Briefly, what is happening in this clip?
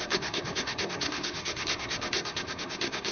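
Fast, faint back-and-forth rubbing of 220-grit sandpaper on the bite area of a metal mouthpiece, shaping and smoothing the bite-plate repair material at the coarse stage.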